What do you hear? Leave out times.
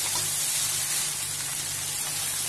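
Fried rice sizzling in a metal pan as a metal spatula turns and tosses it, the sizzle rising and easing with the strokes. A steady low hum runs underneath.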